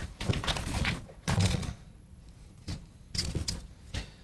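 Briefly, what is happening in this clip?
X-Acto knife scraping old glue from the loose binding channel of a 1956 Martin D-21 acoustic guitar: irregular short scrapes and clicks, with occasional knocks from handling the guitar and tools.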